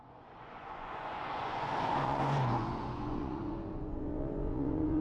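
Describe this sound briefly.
Porsche 718 Cayman GTS 4.0 driving past at speed.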